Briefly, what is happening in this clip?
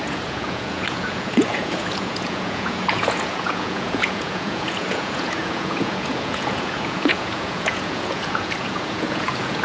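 Kayak paddle strokes in lake water: short splashes and drips from the blade over a steady wash of water.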